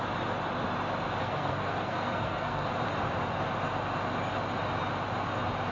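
Steady rushing road and wind noise of a vehicle travelling at speed on asphalt, with no distinct engine note.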